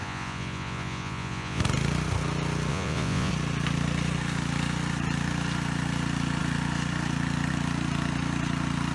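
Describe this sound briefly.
Husqvarna front-tine tiller's small petrol engine running steadily while cultivating soil.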